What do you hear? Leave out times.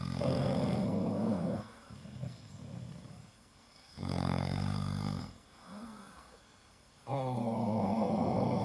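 A sleeping man and a bulldog snoring together.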